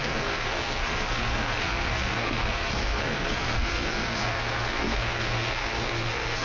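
Steady rushing of a flowing stream, with a few soft footsteps on a dirt trail.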